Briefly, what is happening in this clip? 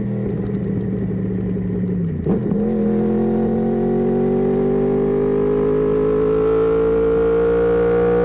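Yamaha R1 inline-four sportbike engine through an Akrapovic exhaust, under way on the road.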